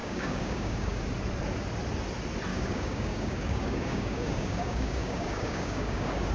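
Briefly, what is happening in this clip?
Steady wash of sea and wind: waves slapping around a boat's hull and cave mouth, with wind rushing on the microphone.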